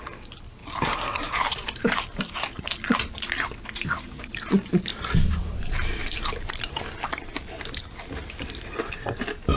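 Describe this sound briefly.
Close-miked chewing and crunching of chocolate-covered potato chips, many small irregular crisp crackles.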